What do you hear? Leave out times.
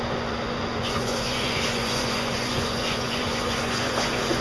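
Handheld shower head running steadily, its spray hissing into the wet, long coat of an Old English Sheepdog during the final rinse of conditioner. A faint steady low hum lies under it.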